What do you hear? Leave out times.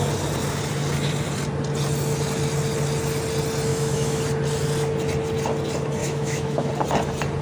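Aerosol contact cleaner hissing in spurts as it is sprayed onto a metal EGR valve housing to clean off carbon.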